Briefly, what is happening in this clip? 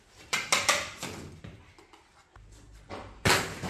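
A hammer striking a door frame in bursts of quick blows, knocking the trim loose to tear it out.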